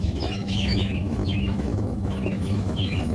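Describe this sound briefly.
Small birds chirping in the background: many short, irregular high chirps, over a steady low hum.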